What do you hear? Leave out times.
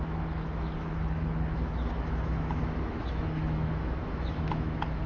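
Outdoor city ambience: a steady low mechanical hum over constant traffic noise, with scattered faint short bird chirps.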